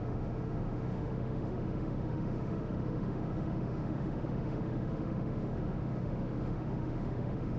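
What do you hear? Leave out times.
MAN NG 262 articulated city bus running under way, its diesel engine and drivetrain giving a steady drone with several whining tones.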